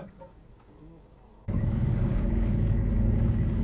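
After a quiet start, a boat's outboard motor cuts in suddenly at full level, about one and a half seconds in, and runs steadily with a low hum.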